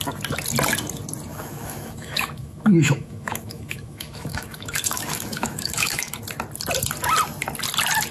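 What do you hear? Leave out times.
Guinea pig squeaking ("pui pui") over and over while being washed in a basin of water.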